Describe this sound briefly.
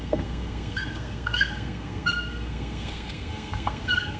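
Dry-erase marker writing on a whiteboard: several short, high squeaks as strokes are drawn, with light taps as the tip touches down.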